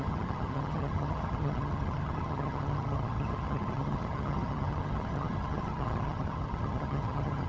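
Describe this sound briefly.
Steady cockpit noise of an Airbus A340-600 on the ground: a constant low rumble with a hiss of air and a faint steady tone, without any change.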